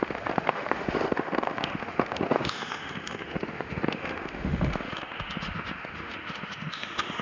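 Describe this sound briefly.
Steady rain falling through the woods, with sharp ticks of drops striking close to the microphone.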